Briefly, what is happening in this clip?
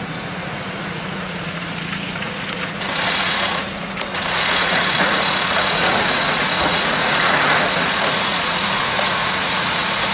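Heavy diesel excavator engine and hydraulics working while digging and loading rock.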